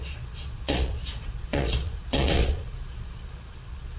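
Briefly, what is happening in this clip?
White chalk writing on a green chalkboard: short scratching strokes and taps as a Chinese character is written stroke by stroke.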